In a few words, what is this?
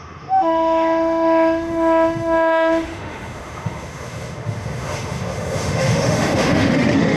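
train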